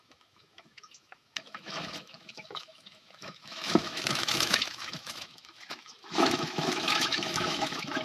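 Water and fish splashing and sloshing as the catch is shaken out of a net fish trap into a cut-open plastic jerry can. A few light clicks at first, then the splashing starts about a second in and comes in two louder spells in the second half.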